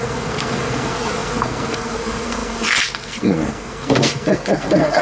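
A mass of honeybees on an observation-hive frame buzzing in a steady hum as the hive is set back in place. A short scrape comes about two and a half seconds in, and louder, wavering sounds near the end.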